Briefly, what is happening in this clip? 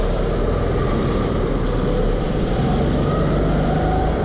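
Go-kart engine running at speed.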